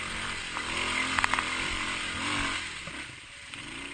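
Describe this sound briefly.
Dirt bike engine running under way, revving up and down as the throttle is worked.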